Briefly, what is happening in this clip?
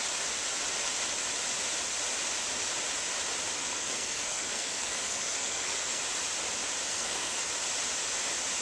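Steady rush of water from a triple waterfall plunging over a limestone cliff.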